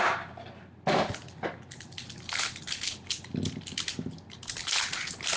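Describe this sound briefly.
Clear plastic and foil wrapping of a trading-card pack crinkling and tearing as it is pulled open by hand.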